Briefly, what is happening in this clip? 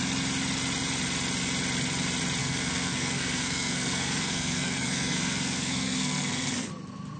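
Electric sewing machine stitching steadily through fabric at speed.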